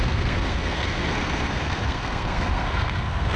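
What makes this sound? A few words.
wind and wheels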